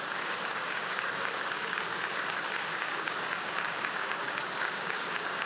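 A large crowd applauding: dense, steady clapping from many hands that holds an even level throughout.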